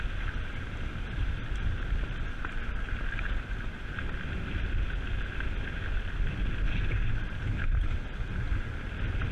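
Mountain bike rolling fast over a gravel track, tyre noise and a steady rumble with wind buffeting the microphone; a few louder jolts from bumps in the track about three-quarters of the way through.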